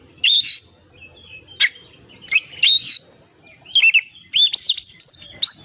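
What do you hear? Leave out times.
Oriental magpie-robin (kacer) singing hard, in loud phrases of rapid whistled, chattering notes broken by short pauses.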